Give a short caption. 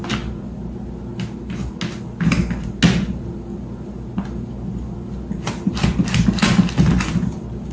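A cat's paw batting and scraping at a clear plastic storage bin on a tile floor: clusters of quick plastic taps and clicks in several bouts, with short pauses between them.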